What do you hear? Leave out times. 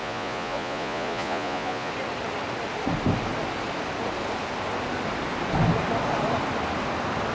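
Steady outdoor background noise, an even hiss, with a few faint knocks and short clicks scattered through it.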